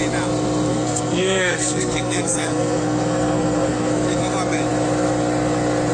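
The motor of a wooden motorboat running steadily under way, holding one even pitch.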